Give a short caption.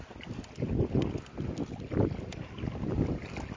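Wind buffeting the microphone in an uneven low rumble.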